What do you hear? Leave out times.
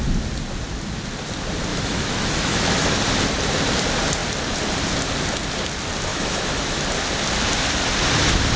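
Heavy thunderstorm downpour: a dense, loud hiss of rain on the street and pavement, with a deep rumble underneath.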